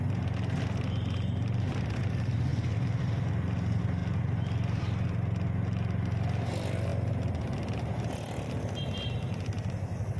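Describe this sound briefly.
Auto rickshaw's small engine running as it drives along a city street, a steady low drone that eases off a couple of times, amid passing motorbike and scooter traffic.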